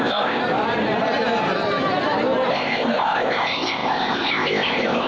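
Crowd chatter: many people talking over one another at a steady level, with no single voice standing out.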